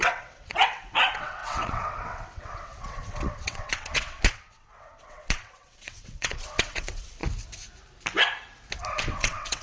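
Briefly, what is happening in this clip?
Belgian Malinois puppies barking and yipping in quick runs of short, sharp calls.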